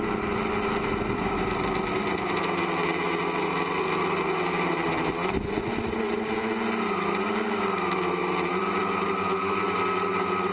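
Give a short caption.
Tricopter's brushless motors and propellers whining in flight, the pitch dipping and rising several times as the throttle changes, with wind buffeting the onboard microphone at times.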